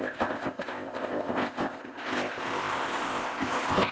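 Cardboard packaging handled and slid apart: light rustles and taps, then from about halfway a steady sliding scrape as the inner cardboard tray is drawn out of the box sleeve, ending in a sharp click.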